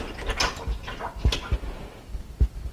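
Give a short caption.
Four-stroke motorcycle engine oil pouring in a thin stream from a plastic bottle into a pot already part-filled with oil.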